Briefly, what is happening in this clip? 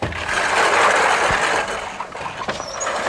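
A sliding lecture-hall blackboard being pushed along its frame.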